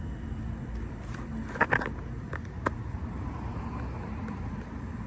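Steady low outdoor rumble of distant traffic, with a few short clicks and knocks about one and a half seconds in and again a second later.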